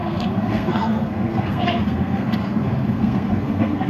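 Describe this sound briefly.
Busy noodle-shop din: background chatter of other people over a steady low hum of street traffic, with a few sharp clinks of chopsticks against the bowl.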